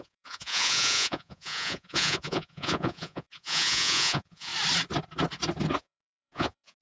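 Cordless drill-driver driving screws through a small metal bracket into plywood. The motor runs in two short spurts, about half a second in and about three and a half seconds in, with clicks and knocks from handling between them.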